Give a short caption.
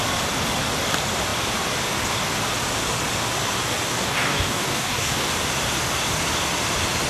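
Steady outdoor hiss.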